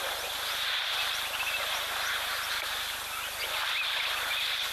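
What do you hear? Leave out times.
Natural bush ambience: scattered bird calls and chirps over a steady high hum.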